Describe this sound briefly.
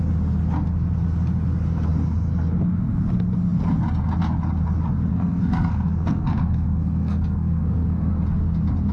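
Engine of a hydraulic log loader running steadily under load as the grapple boom swings.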